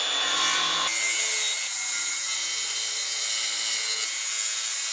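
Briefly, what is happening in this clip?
Makita cordless circular saw running and cutting through a plywood sheet, with a steady whine over the noise of the blade in the wood.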